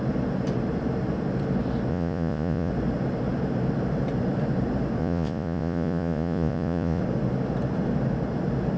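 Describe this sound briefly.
Steady cabin noise of a McDonnell Douglas MD-88 in its climb after takeoff: its two tail-mounted Pratt & Whitney JT8D turbofans running at climb power, mixed with rushing air, with a low hum underneath.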